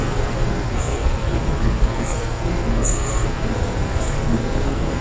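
Steady hiss of outdoor background noise, with short high-pitched chirps about once a second.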